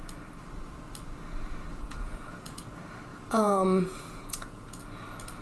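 Scattered faint clicks of a computer mouse as points on an image-editing curve are dragged. A short voiced hum, falling in pitch, comes about three and a half seconds in.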